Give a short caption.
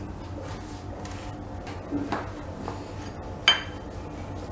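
Wooden rolling pin rolling out pizza dough on a wooden chopping board, with a handful of scattered knocks and taps of the pin and hands against the board.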